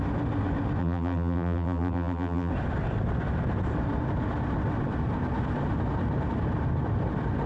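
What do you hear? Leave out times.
Kawasaki Z H2 motorcycle's supercharged inline-four engine running under way at steady revs.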